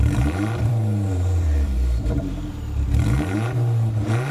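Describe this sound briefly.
Vauxhall Corsa VXR's 1.6-litre turbocharged four-cylinder engine through a two-piece Remus aftermarket exhaust, heard at the tailpipe. It idles steadily.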